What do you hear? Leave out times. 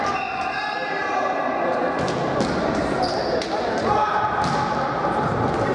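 Futsal match in a sports hall: players' indistinct shouts and calls, with repeated sharp thuds of the ball being kicked and bouncing on the wooden floor, echoing in the hall.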